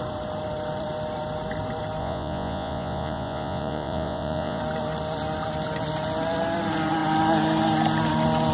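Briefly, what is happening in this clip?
Radio-controlled model speedboat's motor running.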